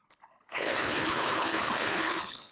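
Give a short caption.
Electric fillet knife cutting a red drum fillet along the backbone and ribs.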